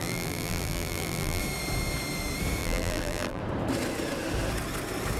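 Power drill with a half-inch spade bit boring a hole through a polycarbonate panel: a motor whine that rises as it spins up, runs steady, and drops out briefly about three and a half seconds in before going on.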